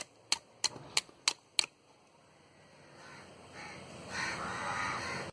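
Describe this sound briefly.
Knife blade chopping into a hand-held piece of wood.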